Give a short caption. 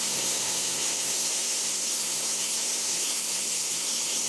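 Compressed-air plaster spray gun of a Wagner PC 830 screw-pump plastering machine hissing steadily as it sprays plaster, with a faint steady machine hum underneath.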